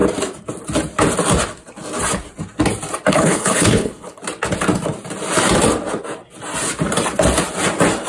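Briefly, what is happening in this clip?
Border collie tearing and chewing apart a cardboard box: irregular ripping, crunching and scraping of cardboard, in uneven bursts with short pauses.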